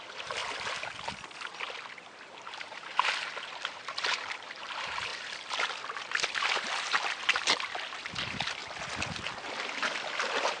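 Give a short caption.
Shallow muddy water splashing and sloshing under wading feet and groping hands, in many uneven splashes one after another.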